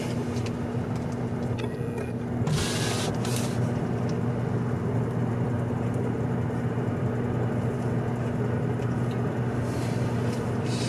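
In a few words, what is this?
hum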